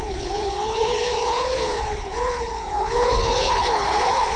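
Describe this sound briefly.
OFM Hyper 330 racing quadcopter's electric motors and propellers whining in flight, the pitch rising and falling with the throttle, over a low rumble of wind on the microphone.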